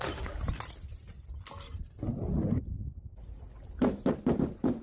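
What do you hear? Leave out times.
A series of separate crashes as objects, glass bottles among them, hit paving tiles and smash, with breaking glass and splatter. There are short gaps between the crashes.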